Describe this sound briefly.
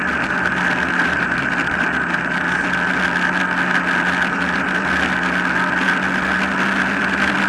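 Steady rolling noise of a dog-drawn rig's wheels running on a tarmac path.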